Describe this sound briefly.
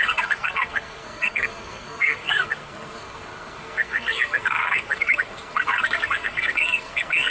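Red-vented bulbuls giving quick chattering calls in bursts of rapid notes, with short pauses between the bursts.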